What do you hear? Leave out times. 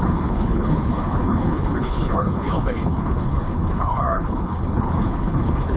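Steady cabin noise of a 1988 Mercedes-Benz 560SL cruising: tyre, road and wind noise over the low rumble of its V8.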